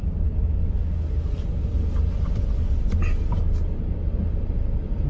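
Hyundai Starex camper van driving slowly, heard from inside the cabin: a steady low engine and road rumble, with a few faint ticks and knocks from the cabin.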